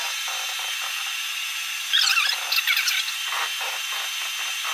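Tormach 1100MX CNC mill running a probing cycle, moving a touch probe over the flipped workpiece to pick up its corner: a steady hiss with a cluster of short scratchy machine sounds about two to three and a half seconds in.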